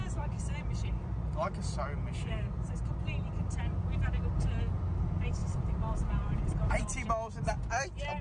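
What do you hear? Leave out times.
Suzuki Carry kei pickup's small engine running under way, with road noise heard inside the cab.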